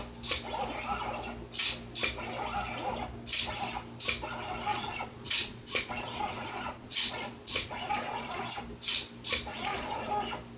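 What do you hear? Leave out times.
4xiDraw pen plotter drawing.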